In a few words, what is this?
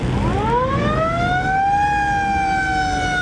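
siren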